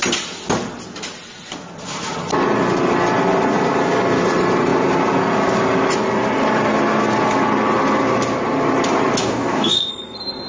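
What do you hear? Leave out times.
Punching station of a rolling shutter door roll forming machine striking the steel strip in irregular sharp clanks.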